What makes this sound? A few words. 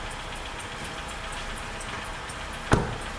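drive belt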